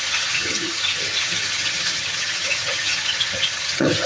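Marinated beef strips sizzling in a hot frying pan: a steady frying hiss with fine crackles. A brief knock about four seconds in.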